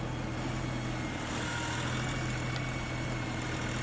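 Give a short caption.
LS compact tractor's diesel engine running steadily while the loader grapple works among logs.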